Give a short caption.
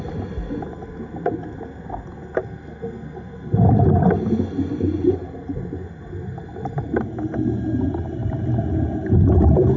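Scuba regulator heard underwater.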